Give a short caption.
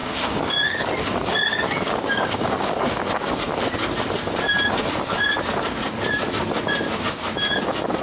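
Steam locomotive hissing steadily while standing.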